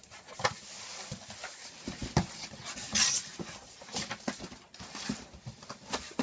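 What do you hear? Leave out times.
Parcel packaging being torn open and handled.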